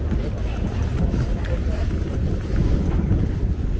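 Wind rumbling on a small handheld camera's microphone, with faint voices in the distance.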